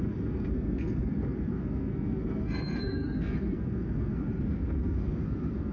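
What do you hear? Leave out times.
Inside the driver's cab of a Hanshin 9300 series electric train standing at a platform: a steady low hum from the train.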